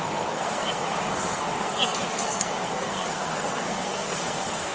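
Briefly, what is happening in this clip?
Steady rushing noise of wind and river water on an open bank.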